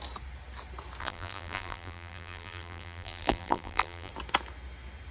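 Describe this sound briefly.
Scattered faint metallic clinks and knocks from a steel crucible on its lifting hook as it is raised and swung into position for pouring molten aluminum.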